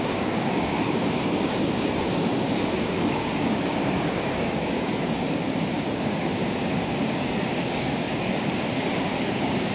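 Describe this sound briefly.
Creek waterfall cascading over rock ledges: a steady, even rush of white water.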